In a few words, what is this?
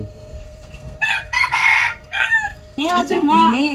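rooster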